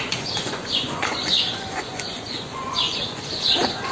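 Plastic soda bottle of liquid drench being shaken and turned in the hands to mix it, with a few sharp knocks of handling, the first and loudest just after the start. Small birds chirp faintly now and then.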